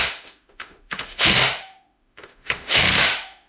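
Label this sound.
power tool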